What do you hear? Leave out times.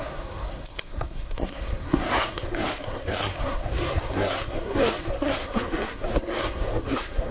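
Close-miked chewing of a mouthful of dry black seeds: a dense, continuous crunching and crackling, with a metal spoon scraping the steel tray now and then.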